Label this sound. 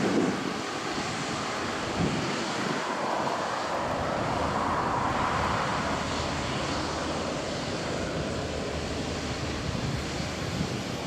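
jet engine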